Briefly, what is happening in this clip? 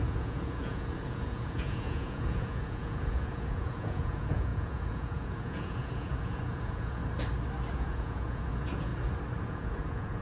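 Electric commuter train (Kintetsu 6820 series) standing at a station, heard from behind the cab: a steady low rumble with a held hum from its onboard equipment, and a few faint clicks.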